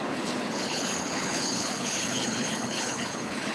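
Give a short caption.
Union Pacific intermodal freight train rolling past, its wheels squealing steadily.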